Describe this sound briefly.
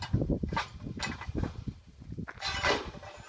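Footsteps scuffing and crunching on a sandy dirt track, with a few light clinks among them.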